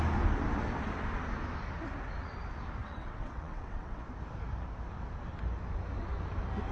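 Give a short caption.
Road traffic noise: a steady low rumble.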